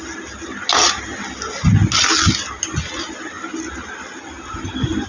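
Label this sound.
spoon and bowl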